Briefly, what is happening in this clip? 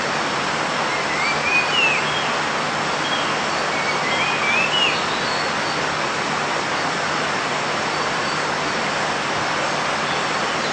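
Steady, loud, even hiss of forest ambience. A short rising bird call sounds over it a few times.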